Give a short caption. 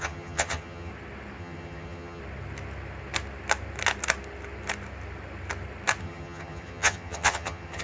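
A 3x3 Rubik's Cube being turned by hand during a solve: quick bursts of sharp plastic clicks as the layers snap round, broken by short pauses, over a steady low hum.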